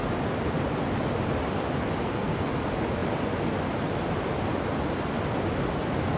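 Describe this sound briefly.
Tenaya Creek flowing, a steady, full rush of water that holds an even level throughout.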